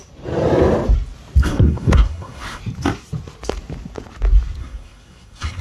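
Handling noise: a rustling stretch in the first second, then a few heavy thumps about two seconds in and scattered lighter knocks and clicks after.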